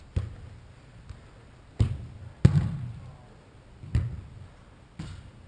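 Soccer ball being kicked in a large indoor hall: five dull thuds at uneven intervals, each followed by a short echo, the loudest about two and a half seconds in.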